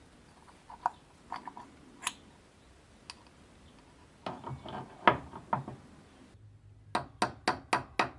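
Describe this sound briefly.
Light metallic clicks and knocks as the steel parts of a Sachs Torpedo three-speed hub are handled and fitted.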